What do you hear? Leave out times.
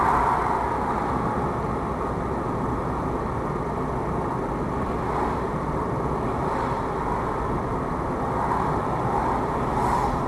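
Steady engine and tyre rumble of a car driving on a city road, heard from inside the cabin through a dashcam microphone, as the car picks up speed.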